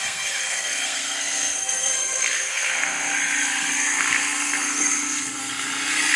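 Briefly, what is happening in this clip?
Electric radio-controlled scale helicopter running: a high motor whine with the whir of the main and tail rotors, steady throughout as it lifts off and hovers low.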